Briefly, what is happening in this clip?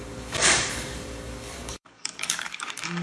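Steady low hum of a kitchen appliance.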